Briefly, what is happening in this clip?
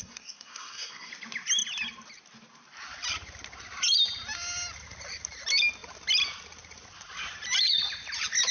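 Rainbow lorikeets and crimson rosellas calling.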